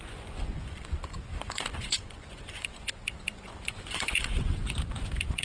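Long binder rods being twisted and pulled along the top of a laid hedge by gloved hands: sharp cracks and clicks of rods and twigs bending and rubbing, with rustling of branches. A low rumble comes in about two-thirds of the way through.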